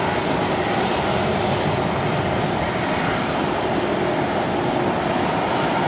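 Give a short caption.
Twin CFM56-3 turbofan jet engines of a Boeing 737-300 at climb-out thrust just after takeoff, heard from the ground as a steady, even jet noise that neither rises nor falls.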